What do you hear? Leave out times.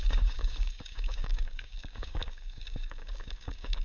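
Boots crunching and sliding on loose scree and broken rock, with trekking poles clicking against the stones.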